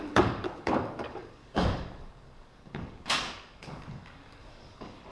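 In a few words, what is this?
footsteps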